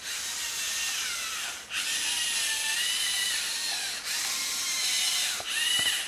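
Geared LEGO NXT motors of a small LEGO Technic robot car whirring as it drives, with a whine that rises and falls in pitch. The motors stop and start again four times in quick succession.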